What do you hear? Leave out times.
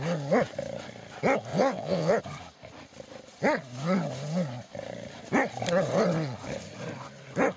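Dogs growling in play while tugging a stick between them.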